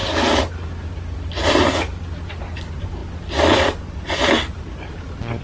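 Cup ramen noodles slurped four times, each a short, loud rush of air and noodles, the last two close together.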